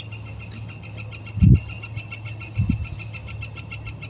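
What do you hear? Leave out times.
Songbirds singing: a long, rapid high trill and short repeated downward chirps.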